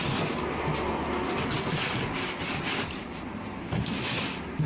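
Knife cutting through packing tape on a cardboard box in several scraping strokes, with the cardboard rubbing and knocking as the box is turned.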